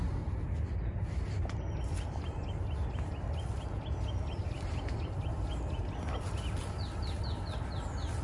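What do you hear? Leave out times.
Outdoor birdsong.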